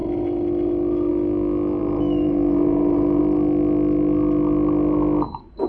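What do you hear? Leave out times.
Single-serve coffee machine's pump humming steadily while it dispenses coffee into a glass beaker.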